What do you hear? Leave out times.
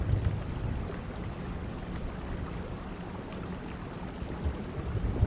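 Thunderstorm downpour: heavy rain pouring steadily, with low rumbles swelling and fading.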